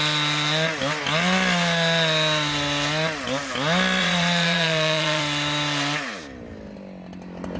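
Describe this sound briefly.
Husqvarna 395XP two-stroke chainsaw under full load, ripping a long timber lengthwise along the grain.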